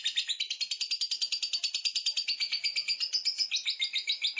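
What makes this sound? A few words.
lovebird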